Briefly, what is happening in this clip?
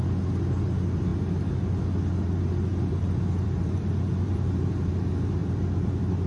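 Cabin noise of an Embraer E190 jet in climbing flight, heard from a window seat: a steady, loud low drone of its GE CF34-10E turbofan engines and the airflow over the fuselage.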